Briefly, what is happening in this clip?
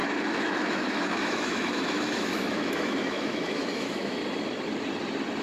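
Freight train of tank cars rolling past, a steady noise of wheels on rail with a constant low hum.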